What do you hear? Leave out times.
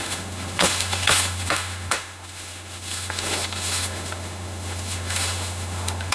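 Hultafors Hultan hatchet limbing a small dead sapling.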